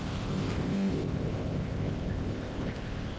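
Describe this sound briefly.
Street traffic hissing on a wet road, with wind rumbling on the microphone.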